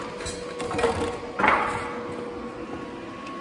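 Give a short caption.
Steel parts being handled and set down: a few knocks and scrapes.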